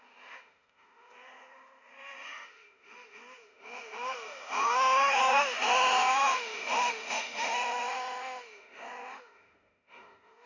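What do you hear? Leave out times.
A Losi DBXL large-scale RC buggy's 29cc Zenoah two-stroke engine revving up and down in quick throttle bursts as the car drives.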